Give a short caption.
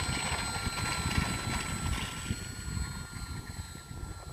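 Radio-controlled model autogyro's motor and propeller running at power for take-off.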